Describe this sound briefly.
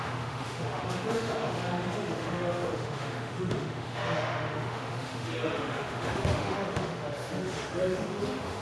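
Grapplers' bodies thudding and shifting on foam mats during sparring.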